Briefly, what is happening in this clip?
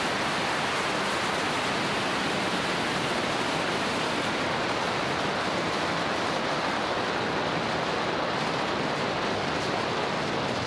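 Wind rushing over the microphone of a moving motorcycle, a steady noise that all but buries the engine.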